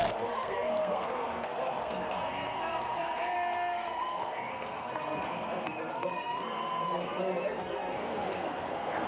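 Large football-stadium crowd cheering and yelling, with voices holding long drawn-out shouts over the noise. A short, loud rush of noise on the microphone right at the start.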